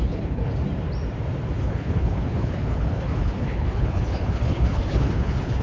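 Wind buffeting the microphone over a steady low rumble of outdoor waterside noise, with a few faint, short high chirps.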